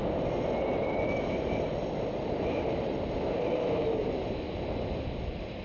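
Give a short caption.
Wind rushing over a camera microphone in paraglider flight: a steady low rumble that gently swells and eases.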